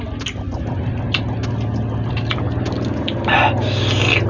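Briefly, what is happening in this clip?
Close-up mouth sounds of a person chewing unripe mango rujak: wet smacking and sharp clicks.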